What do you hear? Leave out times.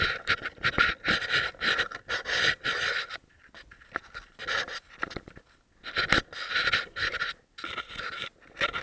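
Boston terrier panting rapidly, heard very close from a camera mounted on the dog's body. The quick breaths come in runs.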